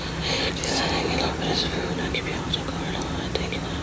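A woman very faintly whispering a prayer of grace, in soft scattered hisses with no voiced words.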